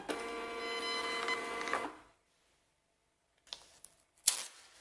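Zebra desktop thermal label printer feeding out a shipping label: a steady motor whir with several held tones for about two seconds, then it stops. A couple of seconds later come paper crackles and a sharp rip as the printed label is torn off at the printer and handled.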